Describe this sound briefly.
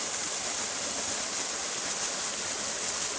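Small rocky-stream waterfall, swollen after rain, pouring over boulders and splashing into a shallow pool: a steady rushing hiss, strongest in the high register.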